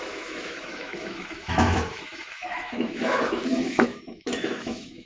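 Boiled chickpeas and potato chunks dropping into a steel kadai of hot, oily masala with a wet splash and sizzle, loudest about one and a half seconds in. A steel spatula scrapes and stirs them, with a few sharp knocks against the pan near the end.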